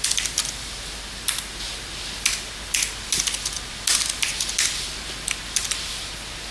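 Typing on a computer keyboard: faint, irregular key clicks, some in quick runs and some spaced apart.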